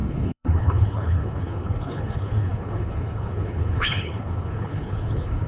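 A parrot gives one short, loud squawk about four seconds in, with a few fainter chirps earlier, over a steady low background hum; the audio drops out for a moment near the start.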